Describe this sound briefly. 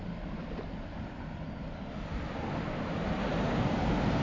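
Small sea waves breaking and washing up a sandy beach, the surf swelling louder several times and ebbing between, with wind buffeting the microphone.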